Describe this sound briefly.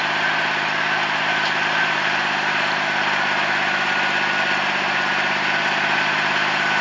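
John Deere 8200 tractor's diesel engine running steadily while pulling a plough, with a steady whine above the engine hum; it grows slowly louder as the tractor comes closer.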